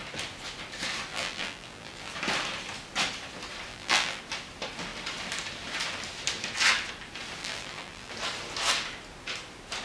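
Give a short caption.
Paper rustling and scissors snipping as pages of a magazine are handled and cut, in irregular bursts with a few louder rustles.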